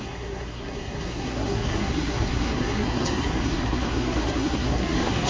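Steady low rumble like a motor or engine running in the background, growing a little louder after a second or two, with a few light clicks and the rustle of clothes being handled.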